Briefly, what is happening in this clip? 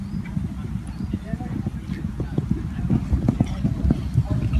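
Horse cantering on a sand arena.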